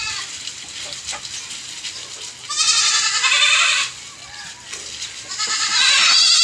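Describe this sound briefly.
Goats bleating, about a dozen wavering, quavering calls one after another, some in quick pairs.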